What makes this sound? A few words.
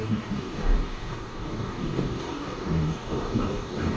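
cough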